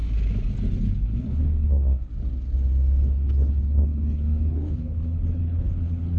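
Honda B16B four-cylinder VTEC engine in a classic Mini, running at low revs as the car drives off. The engine sound dips briefly about two seconds in, then carries on steadily.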